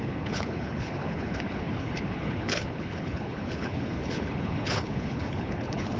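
Steady rush of surf washing onto a pebble shore, with occasional sharp clicks and crunches of pebbles knocking together.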